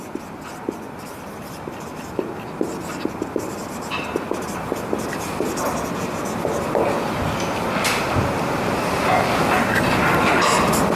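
Marker pen writing on a whiteboard: a string of short squeaks and taps from the tip as words are written, over a steady background noise that grows louder toward the end.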